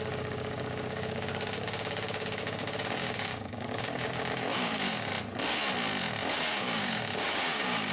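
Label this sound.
motorcycle engine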